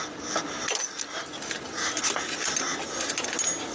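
Irregular metallic clicks and clinks of a hand wrench working at the grease fitting on the front leaf spring mount.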